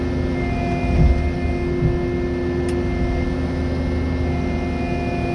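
Cat 306 mini excavator's diesel engine running steadily, heard from inside the cab, with a higher hydraulic whine that comes and goes as the boom swings. Two dull thumps come one to two seconds in.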